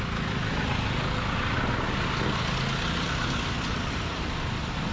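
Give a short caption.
Street traffic noise.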